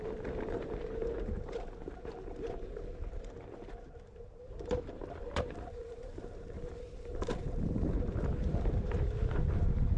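Onewheel electric board's hub motor whining at a steady pitch that wavers a little with speed, over a low rumble of the tyre rolling on a dirt trail. A few sharp knocks break in along the way.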